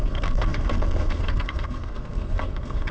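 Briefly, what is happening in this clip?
Inside a moving bus: a steady low engine and road rumble, broken by irregular clattering, a handful of sharp knocks and rattles from loose fittings in the cab.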